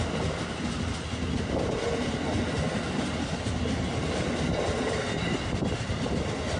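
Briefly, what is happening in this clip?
Amtrak passenger train clattering past the grade crossing on the rails.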